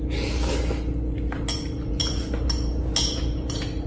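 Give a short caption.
Someone eating spicy instant ramen: utensils clicking and clinking against the bowl many times, along with breathing, over a steady low hum.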